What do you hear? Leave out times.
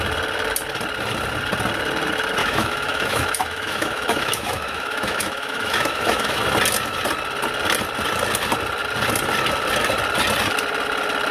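The motor of a Beyblade Burst Surge Motor Strike stadium runs with a loud, steady whine, spinning the stadium's centre turntable. Over it, Beyblade spinning tops scrape and clack against each other and against the plastic stadium, with sharp clicks scattered throughout.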